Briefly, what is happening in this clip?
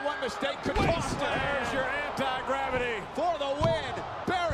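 A wrestler slammed onto the ring canvas with a Wasteland, heavy thuds of bodies on the mat.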